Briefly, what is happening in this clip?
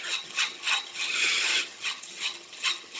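A metal thread protector being unscrewed by hand from a rifle barrel's muzzle threads: a faint metal-on-metal rasping with a string of small irregular ticks.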